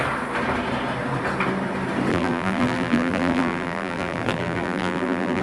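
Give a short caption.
00 gauge model trains running on the layout.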